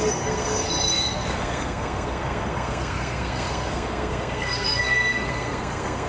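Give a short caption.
R62A subway train rolling slowly through the yard, its wheels giving off short, scattered high-pitched squeals over a steady low rumble. This is wheel squeal on curved yard track.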